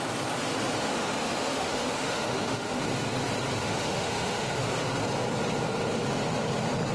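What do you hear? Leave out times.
Freshly rebuilt engine of a 1999 Chevrolet Silverado 1500 idling steadily, heard up close from the open engine bay, with a thin steady whine above the engine noise.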